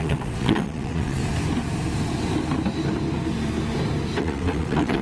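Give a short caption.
CAT 320D2 hydraulic excavator's diesel engine running steadily under load, while its steel bucket scrapes and knocks through broken asphalt and dirt in a string of irregular clanks and scrapes.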